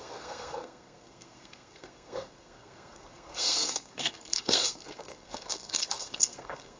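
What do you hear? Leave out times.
Close-miked slurping and chewing of instant yakisoba noodles eaten with chopsticks: a string of short wet slurps and mouth smacks.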